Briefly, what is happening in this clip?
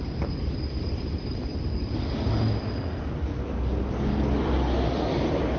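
City street traffic passing on the avenue.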